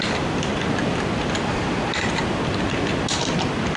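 A few separate, quiet keystrokes on a computer keyboard, spaced out irregularly, with a small cluster of quick taps a little after three seconds in.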